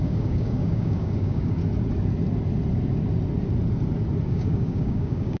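Airliner cabin noise in flight: a steady low rumble of engines and airflow, with a momentary dropout near the end.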